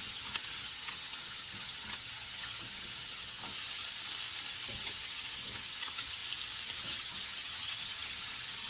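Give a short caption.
Bacon strips, and later julienned green peppers, sizzling steadily in oil in a nonstick frying pan. Cooking chopsticks stir the food, with occasional light clicks and taps against the pan.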